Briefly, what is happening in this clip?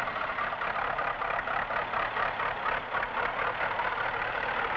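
Massey Ferguson 500 combine harvester's engine running steadily with a fast, even pulse, heard on an old film soundtrack.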